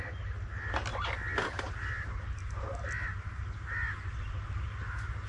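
Crows cawing repeatedly, short harsh calls about once a second, over a steady low rumble.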